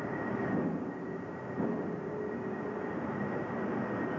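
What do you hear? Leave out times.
Steady machinery drone on a train ferry's rail deck, holding several unchanging tones.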